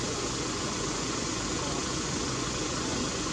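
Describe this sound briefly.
A steady low mechanical rumble with hiss, like an engine running at idle, with no distinct events.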